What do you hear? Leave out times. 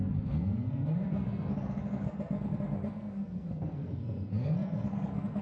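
Turbocharged VR6 engine of a Volkswagen Golf Mk3 idling.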